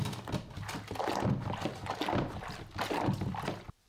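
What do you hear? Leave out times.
A brush scrubbing a rusty cast-iron pulley bracket in a tub of soapy water, with water sloshing and dripping.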